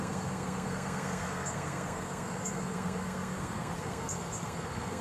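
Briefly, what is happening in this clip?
A steady low engine hum with no change in pitch, under a faint, constant high trill and a few short high chirps.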